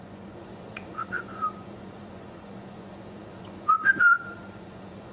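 A person whistling short notes to get a dog's attention: a soft group of chirps about a second in, then a louder group about four seconds in that ends on a short held note. A steady low hum runs underneath.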